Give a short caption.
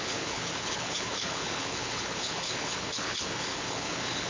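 Small paintbrush dry-brushing India ink stain onto a plastic model building's wall.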